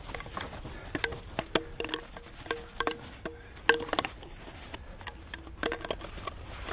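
Gloved hands brushing and digging fresh snow off rock to uncover holds, with irregular sharp scrapes and clicks against the rock.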